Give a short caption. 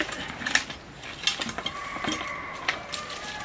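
Dry wooden sticks and branches knocking and clattering as they are dropped and laid on a pile of dry cane leaves, in irregular sharp knocks with rustling.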